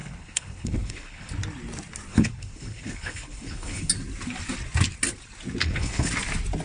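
A few sharp knocks and thumps on a boat deck over a steady low rumble, with muffled voices.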